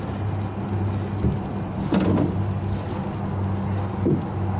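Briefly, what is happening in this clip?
A few knocks and clunks on a fiberglass boat's stern as gear is handled there.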